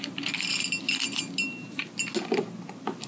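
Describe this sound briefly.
Hard plastic pieces of a 3D-printed twisty puzzle cube clicking and knocking against each other as they are fitted into place by hand: irregular small clicks throughout.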